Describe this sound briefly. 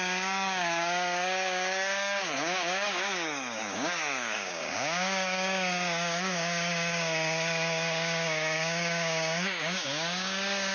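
Stihl MS 462 two-stroke chainsaw running at high revs while cutting through a large log. The engine pitch dips and recovers several times as the chain works in the wood.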